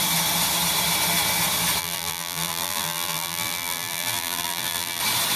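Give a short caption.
Sawmill vertical band saw cutting lengthwise through a large log as it is pushed through by hand: a steady, even sawing noise with a low hum of the machine beneath.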